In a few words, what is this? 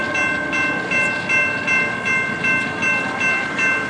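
crossing bell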